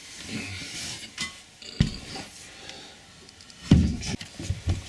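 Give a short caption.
Porcelain toilet bowl being lifted and shifted on a tile floor: scraping and clattering with a couple of hard knocks.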